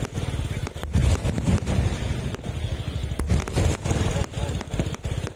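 Aerial fireworks going off: an irregular stream of sharp bangs and crackles from bursting shells over a low rumble.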